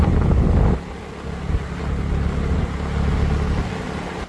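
Wind rumbling on the microphone of a moving motorbike, over its engine running and the hiss of tyres on a wet road. Loudest for the first second, then steadier.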